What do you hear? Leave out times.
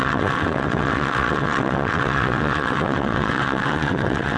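Steady engine drone and road noise of an open-sided passenger vehicle driving along, heard from on board, with a steady high whine over the top.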